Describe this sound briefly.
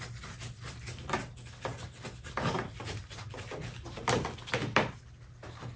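Stain being rubbed and dabbed onto a rough plaster scenery cliff by a gloved hand.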